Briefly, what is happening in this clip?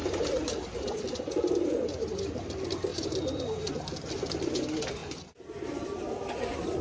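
Many domestic highflyer pigeons cooing at once, their low coos overlapping into a continuous warbling, with scattered light clicks among them.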